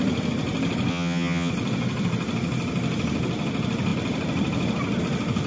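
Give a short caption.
An engine running steadily.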